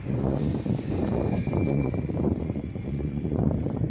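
Sea wind blowing on a phone's microphone, a loud, uneven low rumble that rises and falls in gusts.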